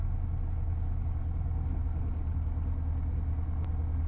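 Piper Arrow's piston engine running at low taxi power, a steady low drone heard inside the cockpit.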